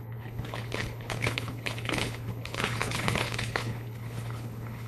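Bouquet wrapping sheet crinkling and rustling as it is handled and folded into a butterfly-style wrap, with irregular small crackles.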